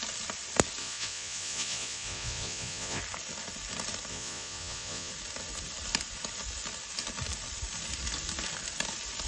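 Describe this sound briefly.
Food sizzling steadily as it cooks, with scattered sharp pops and crackles.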